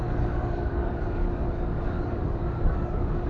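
City transit bus heard from inside its passenger cabin: a steady low rumble with a constant hum and a faint whine that slowly falls in pitch.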